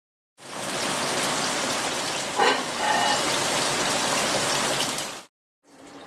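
Food sizzling in hot oil in a frying pan, a steady sizzle that starts about half a second in and cuts off suddenly shortly before the end, with a brief knock near the middle.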